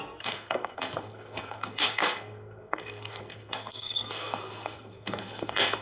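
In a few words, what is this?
breaking glass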